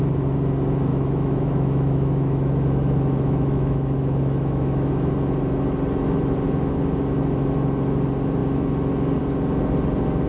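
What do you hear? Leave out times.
Robinson R44 helicopter's piston engine and rotors running steadily, heard from inside the cabin as a constant droning hum with a strong low tone.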